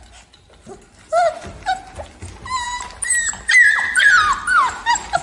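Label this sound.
puppy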